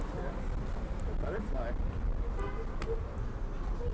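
Outdoor street noise with a heavy low rumble throughout, faint voices, a brief pitched tone about two and a half seconds in and a sharp click just after.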